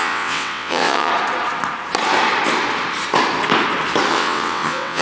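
Tennis balls struck by rackets in a rally, with bounces on the court: a sharp crack every second or so, each one ringing on in the echo of a large indoor tennis hall.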